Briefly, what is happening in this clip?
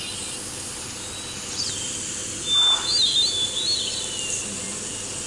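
Outdoor nature ambience with birds.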